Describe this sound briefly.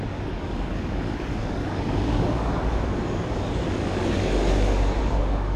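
A van driving past on the street.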